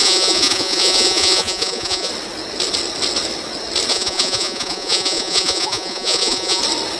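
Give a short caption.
Shallow stream running over rocks: a steady rushing with irregular small splashes and clicks.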